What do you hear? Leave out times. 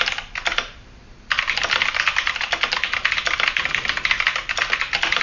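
Typing on a computer keyboard.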